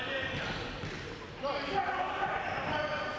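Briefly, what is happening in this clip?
Futsal ball bouncing and being struck on a wooden sports-hall floor, with players calling out, all echoing in the large hall.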